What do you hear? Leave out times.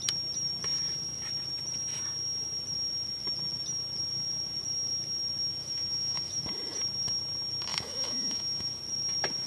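A steady high-pitched whine at one unchanging pitch, with a few faint clicks and rustles.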